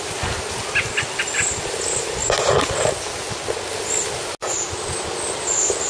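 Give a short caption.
Cedar waxwings giving many short, very high-pitched calls, scattered through the whole stretch.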